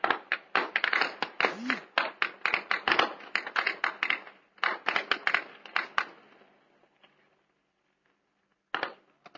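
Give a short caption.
Heavy gunfire.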